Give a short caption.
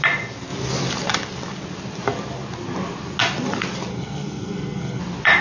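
A silicone spatula knocking and scraping against a glass mixing bowl while whipped egg whites are folded into sponge cake batter. It makes irregular clicks, a few with a short glassy ring, over a low steady hum.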